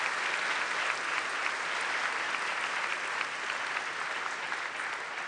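Audience applauding: a dense, steady clatter of many hands clapping that eases off slightly near the end.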